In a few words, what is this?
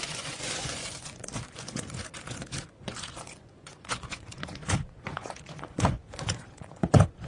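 crunchy slime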